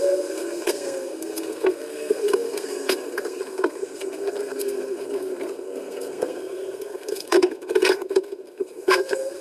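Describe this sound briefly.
Hand-held heat gun blowing, in two bursts.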